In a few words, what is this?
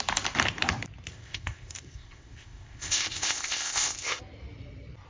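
plastic packaging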